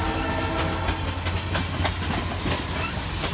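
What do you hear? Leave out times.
Freight train of tank cars rolling past with a steady low rumble and wheel clicks over rail joints.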